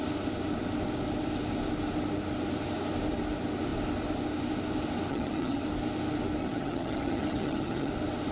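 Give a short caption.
Steady flight-line machinery noise at a parked jet aircraft.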